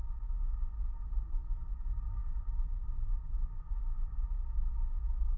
contact microphones on wire supporting some antenna tower standing in restricted military area
Klaipėda, Lithuania, 22 October